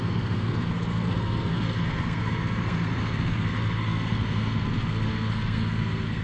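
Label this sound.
engine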